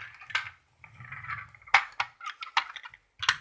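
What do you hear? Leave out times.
Handling sounds: a stiff book page being turned, and a plastic toy truck being moved and set down.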